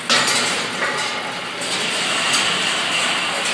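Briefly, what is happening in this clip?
Balls running through a large rolling-ball sculpture.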